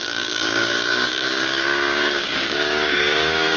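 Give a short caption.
Kawasaki KLX150 trail bike's single-cylinder four-stroke engine heard up close, revving up and dropping back over and over as the throttle opens and closes through the gears.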